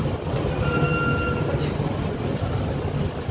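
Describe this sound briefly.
Passenger train running, heard from an open coach doorway: a steady rumble of wheels on the track.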